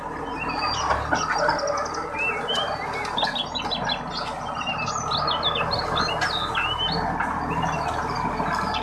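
Birds chirping, many short calls throughout, over the steady low hum of a four-wheel tractor's engine as it pulls a disc plough through the soil.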